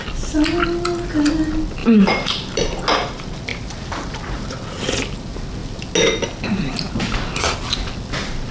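Close-up eating sounds: a spoon and chopsticks clicking and clinking against a ceramic bowl at irregular moments, with blowing on and chewing of a hot dumpling.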